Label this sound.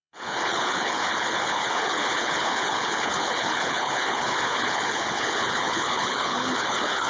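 hail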